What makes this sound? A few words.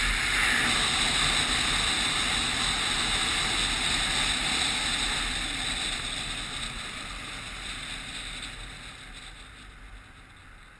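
wind noise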